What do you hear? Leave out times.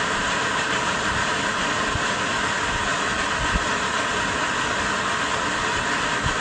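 LifeSmart LS-1000X-6W-IN six-element quartz infrared space heater with its fan running: a steady, even whoosh of air.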